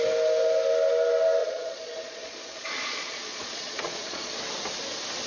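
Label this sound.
steam locomotive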